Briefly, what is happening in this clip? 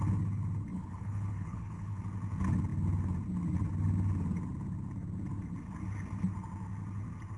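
ATV engine running while ridden through bush, the revs rising and easing over uneven ground.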